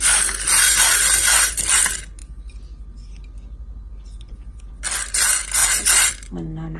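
Dry mung beans rattling and clattering around a frying pan as they are dry-roasted, in two bursts of about two seconds each, the second starting about four and a half seconds in.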